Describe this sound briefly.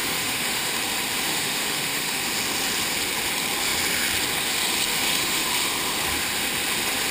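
Rushing whitewater of a river rapid heard from a kayak in the current.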